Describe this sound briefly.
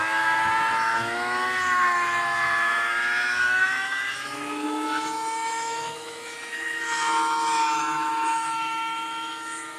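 Ridgid benchtop thickness planer's motor and cutter head running under load as an old thick board feeds through, with a whine that wavers in pitch as the blades bite.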